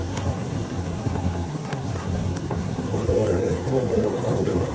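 Tow boat's engine running with a steady low rumble. About three seconds in, it grows a little louder and a steady hum joins it.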